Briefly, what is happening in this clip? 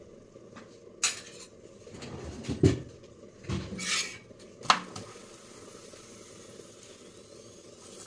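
Kitchen utensils knocking and clinking against metal pans and a tawa.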